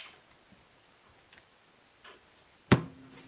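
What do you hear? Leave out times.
Steel wrenches scraping and clinking on the nut and washers of a threaded-rod bearing press as the nut is turned to press a bearing into a plastic bottom bracket shell.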